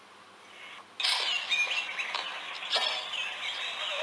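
Birds chirping in a recorded outdoor ambience, coming in about a second in after a brief near-quiet gap: short, twittering calls that repeat irregularly.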